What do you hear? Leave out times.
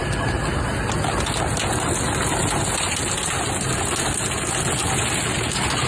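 Nogam almond hulling line running: a steady machinery drone under the constant rattle and clatter of almonds in their hulls tumbling through the hopper and onto the conveyor.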